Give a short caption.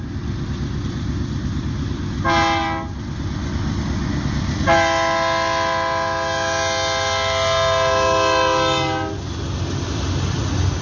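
BNSF freight train's diesel locomotive horn sounding a long blast, a short one and another long one, a multi-tone chord over the steady rumble of the locomotives and rolling freight cars. The pattern is the grade-crossing warning as the train approaches the crossing.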